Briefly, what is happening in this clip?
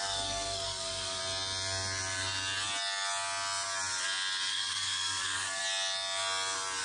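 Braun Silk-épil 9 Flex epilator with its shaver head fitted, running as it is drawn over the shin: a steady electric motor hum.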